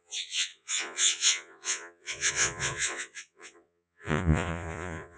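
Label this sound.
budgie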